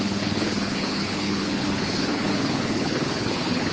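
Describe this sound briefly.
Helicopters running on a ship's flight deck: steady turbine whine over a low rotor drone.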